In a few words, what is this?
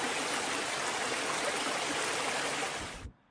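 stream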